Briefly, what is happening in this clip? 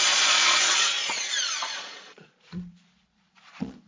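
A handheld circular saw cuts through a rough-cut wooden board.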